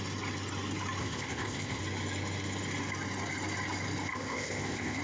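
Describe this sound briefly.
Kubota rice combine harvester's diesel engine running steadily as the machine moves into standing rice to start cutting, growing slightly louder as it comes closer.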